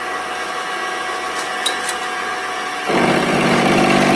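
Small milling machine spindle running with an end mill turning; about three seconds in, the cutter bites into the cam blank and a louder, steady pitched cutting tone sets in.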